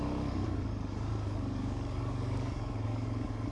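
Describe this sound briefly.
Dirt bike engine running steadily under way from the rider's own bike.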